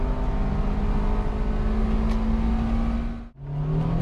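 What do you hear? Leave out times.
Honda CRX VTi's 1.6-litre four-cylinder engine, heard from inside the cabin, revving hard under full-throttle acceleration. Its pitch climbs through each gear and drops at every upshift.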